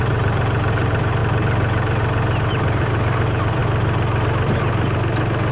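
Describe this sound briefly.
Kubota compact tractor's diesel engine running steadily while the tractor creeps forward towing a chicken tractor across pasture.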